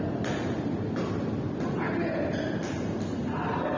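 Badminton rackets hitting a shuttlecock in a rally: about five sharp smacks at uneven intervals, with voices in the hall.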